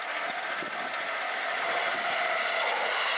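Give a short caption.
Japanese level-crossing warning bell ringing in a fast, even repeat while the barriers are down.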